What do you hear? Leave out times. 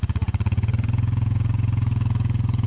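Quad bike (ATV) engine running steadily close by, a low even pulsing throughout.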